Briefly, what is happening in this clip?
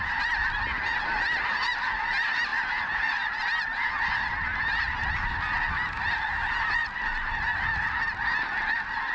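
A large flock of snow geese calling overhead: a dense, unbroken din of many overlapping high-pitched honks.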